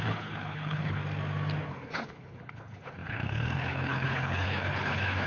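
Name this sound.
tractor engine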